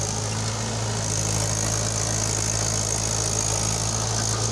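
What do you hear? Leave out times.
Mahindra 575 DI XP Plus tractor's four-cylinder diesel engine running steadily under load as it pulls a trolley heaped with soil.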